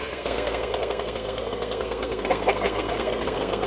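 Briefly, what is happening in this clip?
McCulloch CS 35S two-stroke chainsaw, new and on its first run, running hard and cutting into a log, its engine pitch rising and falling as it works through the wood.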